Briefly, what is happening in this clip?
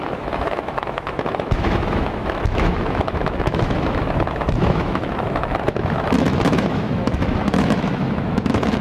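Aerial fireworks display.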